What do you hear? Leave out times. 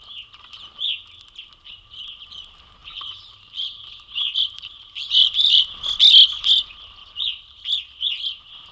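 A flock of evening grosbeaks calling.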